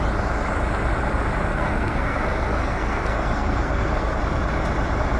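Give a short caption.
Diesel engine of a Unic crane truck running steadily, turning the crane's hydraulics while it holds a container in the air.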